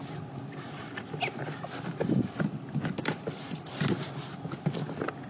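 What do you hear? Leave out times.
Hands handling a cardboard product box.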